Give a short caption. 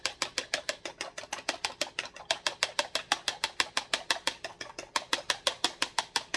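Fork beating eggs in a plastic container.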